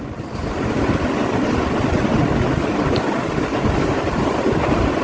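Steady low rumble and hiss of background noise, with no distinct event.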